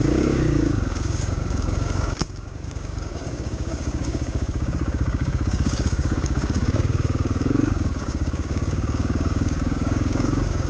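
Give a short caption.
KTM enduro motorcycle engine revving up and down as it is ridden along a rough dirt trail, its pitch rising and falling with the throttle.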